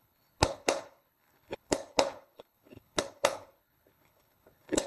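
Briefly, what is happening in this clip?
Small hammer tapping a steel background punch into wood, texturing the recessed ground of a carved strapwork panel.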